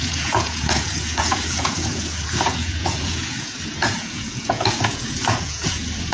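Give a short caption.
Diced raw mango pieces sizzling in a steel kadai while a spatula stirs them, with irregular clicks and scrapes of the spatula against the pan over a steady frying hiss.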